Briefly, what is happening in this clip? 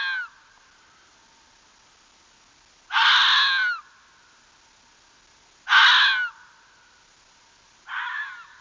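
Red fox screaming.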